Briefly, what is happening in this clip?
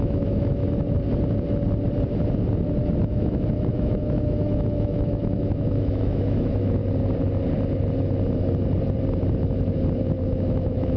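Motorcycle engine running at a steady cruise, heard from the bike itself over heavy wind and road rumble.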